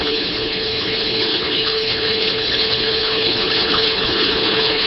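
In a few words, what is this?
hum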